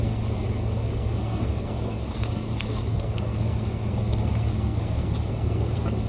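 Steady low rumble of the outdoors by a flowing river, with a bird's short high chirp about every three seconds and a few light clicks around the middle.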